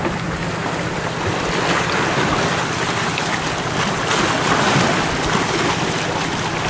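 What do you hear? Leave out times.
Wind and choppy lake water.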